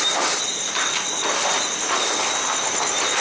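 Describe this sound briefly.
Crickets chirping steadily at night, a continuous high-pitched trill, with soft scattered footsteps on a gritty dirt floor.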